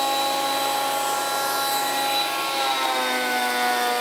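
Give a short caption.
Parkside PADM 1250 A1 planer-thicknesser starting up.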